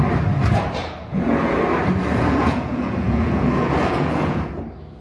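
A heavy red cone-hopper broadcast spreader being shoved across a pickup truck's bed, with a loud scraping rumble and knocks. The sound comes in two pushes, with a short break about a second in, and fades near the end.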